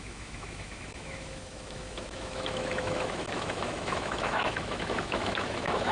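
Water splashing: a run of quick, irregular splashes that starts about two seconds in and grows louder, after a quiet opening with a faint thin tone.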